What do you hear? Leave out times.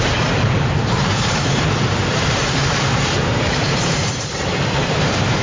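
Double-stack intermodal well cars rolling past close by: a steady rumble and rhythmic clatter of steel wheels over the rails, with high metallic wheel squeals coming and going.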